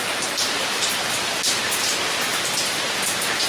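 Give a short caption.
Steady rain falling on trees and leafy undergrowth: an even hiss with frequent sharp drop hits close by.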